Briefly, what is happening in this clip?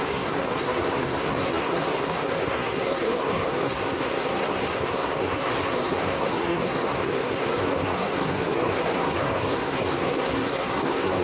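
Water spraying from a handheld shower head, a steady, even rush of many fine jets that holds at the same level throughout.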